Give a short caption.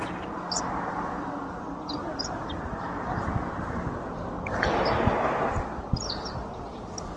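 Small birds chirping now and then over a steady low hum.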